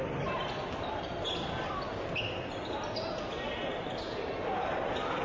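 Basketball arena crowd noise with a basketball being dribbled on the hardwood court and short high sneaker squeaks, the crowd growing a little louder near the end.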